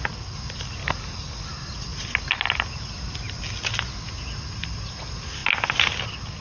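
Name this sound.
knocks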